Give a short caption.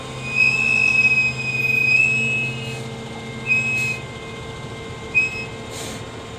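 SDLG wheel loader's diesel engine running steadily as it handles a bulk fertilizer bag on its crane jib.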